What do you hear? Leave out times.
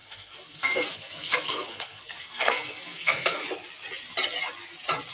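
Potato and cauliflower pieces frying in hot mustard oil in a kadai, with a steady sizzle.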